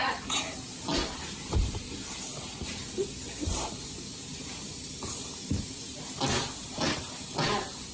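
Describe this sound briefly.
Whoopee cushion being squashed by hand and by sitting on it, giving short sharp blasts mixed with knocks against the floor.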